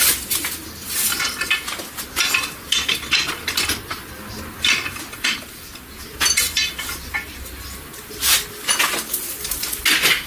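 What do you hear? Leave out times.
Metal clanking and rattling.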